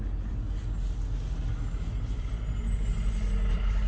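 Driving noise from the cabin of a 2015 Mercedes E550 with its twin-turbo V8 under way: a steady low rumble of engine and road, getting slightly louder. A steady hum joins about two seconds in.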